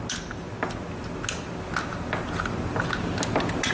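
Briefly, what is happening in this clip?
Hand handling of a 220-volt plug as its plastic housing is worked over the plug body: many small, irregular plastic clicks and scrapes.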